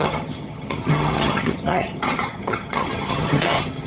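Kitchen cupboard being opened and shut as a jar of minced garlic is fetched: a few light clicks and knocks, then one loud, sharp knock near the end.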